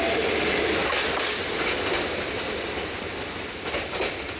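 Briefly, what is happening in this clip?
Passenger coaches rolling past with the clickety-clack of wheels over rail joints, while the GM locomotive 64-1000-0 at the head sounds its multi-note horn.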